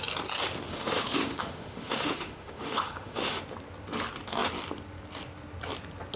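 Tortilla chips being chewed by two people: a run of crisp crunches, strongest about half a second in, growing softer and sparser toward the end.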